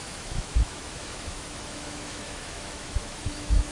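Conquest 515 CNC router cutting parts out of a sheet: a steady hiss of the spindle and bit running through the board, with a few short low thumps about half a second in and again near the end.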